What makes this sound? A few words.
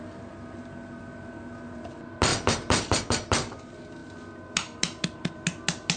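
knocking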